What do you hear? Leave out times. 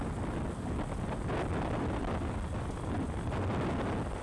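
Loud, steady wind buffeting on the phone's microphone from riding a moving motorcycle, with the motorcycle's engine and road noise running underneath.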